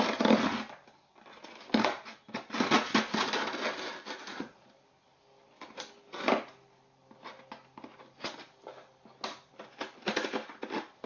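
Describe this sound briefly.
A cardboard shipping box being cut open and unpacked by hand: irregular rustles, scrapes and knocks of cardboard flaps and packaging, in clusters with short pauses between.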